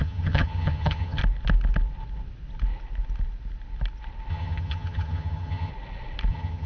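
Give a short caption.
Fishing reel being cranked to retrieve line: a steady whir with irregular clicks and knocks, over a low rumble of wind on the microphone.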